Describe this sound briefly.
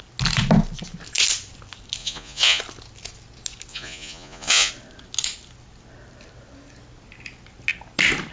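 Someone eating snow crab legs close to the microphone: chewing, with irregular sharp cracks and snaps as the crab shells are bitten and broken apart.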